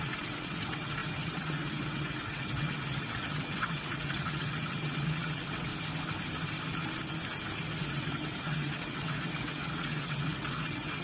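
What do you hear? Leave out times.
Steady rush of water splashing from a hose jet into a tub where a basket of shucked scallops is being washed, over a constant low machine hum.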